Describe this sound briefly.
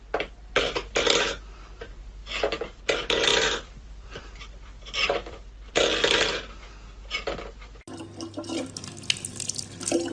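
Stainless steel bowl scraped and knocked on a wooden floor by a cat's paw, in about eight short bursts.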